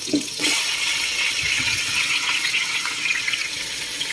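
Wet raw chicken pieces dropped into hot oil with frying onions: a loud, steady sizzle and spatter that starts suddenly about half a second in and keeps going.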